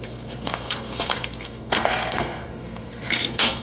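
A man drinking water from a glass: quiet gulps with small scattered clicks, and a sharper knock near the end as the glass is set down on the table.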